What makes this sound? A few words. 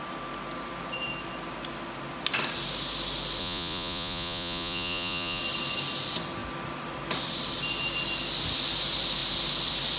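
vacuum machine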